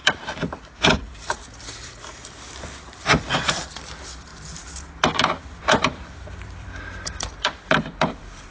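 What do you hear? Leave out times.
Scattered sharp clicks and clinks of hand tools working a seized tailgate strut bolt, some coming in quick clusters, over a low steady hum.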